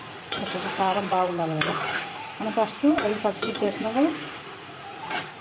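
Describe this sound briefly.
A steel ladle stirring chicken curry in a metal cooking pot, with repeated irregular scrapes and knocks against the pot over a steady sizzle of frying.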